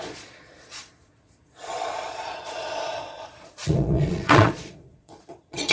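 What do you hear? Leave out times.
Painting tools being cleaned and handled.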